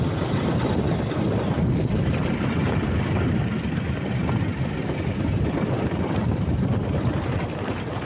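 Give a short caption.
Riding on a motorbike: steady wind buffeting the microphone, with the engine and road noise running underneath.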